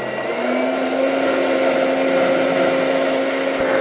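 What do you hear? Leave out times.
Countertop blender puréeing hot asparagus soup, its motor running steadily.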